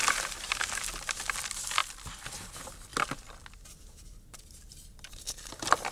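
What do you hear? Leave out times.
Thin slabs of gym chalk crushed and crumbled by hand: dry, crunching breakage in bursts with short pauses between them and a few sharper snaps.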